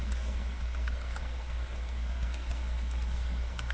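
Computer keyboard being typed on: a scattering of light, irregular key clicks over a steady low hum.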